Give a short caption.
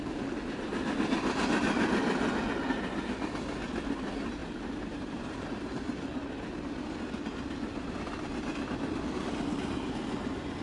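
Freight train of boxcars and covered hoppers rolling past at speed.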